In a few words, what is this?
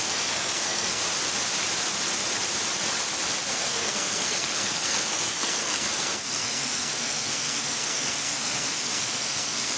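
waterfall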